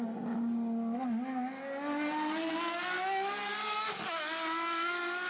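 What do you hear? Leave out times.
Ferrari FXX Evoluzione's 6.3-litre V12 engine running hard on track, its pitch falling and rising several times as the car slows and accelerates.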